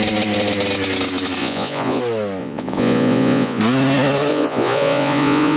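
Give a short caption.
Dirt bike engine revving up and down over and over, with brief drops in throttle.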